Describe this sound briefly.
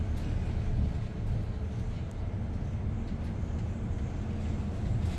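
Cabin sound of a Hyundai New Super Aero City city bus under way: its CNG engine and the road rumble run steadily.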